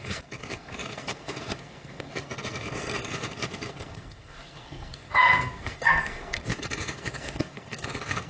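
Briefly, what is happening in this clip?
Close handling sounds of paper sticker sheets: stickers peeled off their backing with metal tweezers and pressed onto a journal page, giving soft scrapes, rustles and light clicks.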